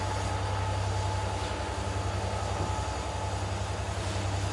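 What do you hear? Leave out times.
Class 67 diesel-electric locomotive's two-stroke V12 running as it hauls its train of coaches in, the steady low engine drone growing louder as it draws close and passes.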